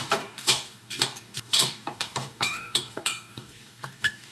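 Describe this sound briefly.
Metal spoons clinking and scraping against a glass mixing bowl while mixing, in irregular runs of quick clinks with a few short rings from the glass.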